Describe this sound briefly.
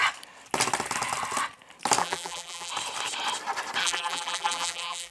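A pen scribbling fast and hard on paper.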